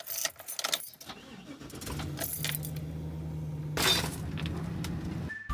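Keys jangling and clicking as the key goes into the ignition of a Chevrolet van, then the engine starts about one and a half seconds in and idles steadily. There is a brief scuffing burst about three and a half seconds in.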